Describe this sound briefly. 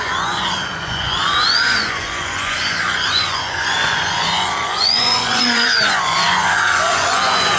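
DW Foamies Juka 40" electric foam aerobatic RC plane in flight. Its brushless motor and propeller whine, the pitch rising and falling with the throttle.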